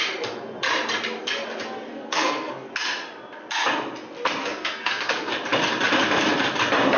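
AK-74 assault rifle parts being stripped by hand: a quick series of sharp metal clacks and clicks as the receiver cover and other parts come off and are set down on the table. A steadier, louder noise fills about the last two seconds.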